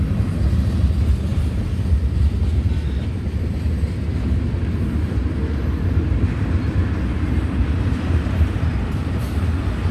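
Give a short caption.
Freight train cars (tank cars, hoppers and boxcars) rolling past close by: a loud, steady low rumble of steel wheels on the rails.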